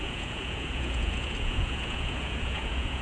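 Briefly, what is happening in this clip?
Shallow river water rushing steadily over a rippling bed.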